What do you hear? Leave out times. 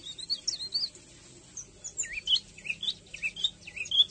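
Jongkangan birdsong played as a pancingan lure to set a caged bird singing: a fast run of high, chirpy twittering.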